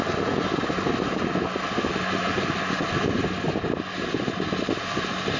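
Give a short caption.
Kubota DC70 rice combine harvester running as it cuts and threshes rice, making a loud, steady mechanical din with a low engine hum.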